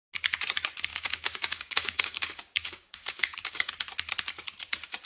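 Rapid typing on a computer keyboard: a fast, continuous run of key clicks beginning a moment in.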